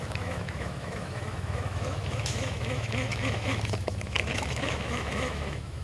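Baitcasting fishing reel being cranked, a continuous whirring, clicking retrieve of the line that stops abruptly a little before the end. Wind rumbles low on the microphone throughout.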